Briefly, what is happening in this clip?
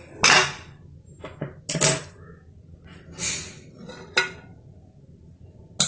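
A steel spoon clinking and scraping against an aluminium pressure-cooker pot while stirring boiled chickpeas.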